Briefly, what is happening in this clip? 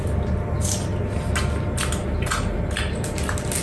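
Thin plastic bag crinkling and rustling in the hands in short, scattered rustles, over a faint steady room hum.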